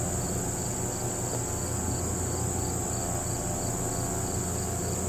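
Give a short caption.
Crickets and other insects singing in a steady high trill, with a fainter chirp pulsing at a regular rate beneath it.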